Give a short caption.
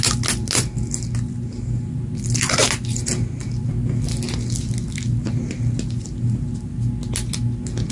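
Thin plastic wrapping being picked at and peeled off a hard plastic toy surprise ball: scattered crinkles and short tearing rips, coming in small clusters with quiet gaps between.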